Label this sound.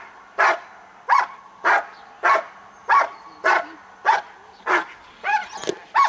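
dog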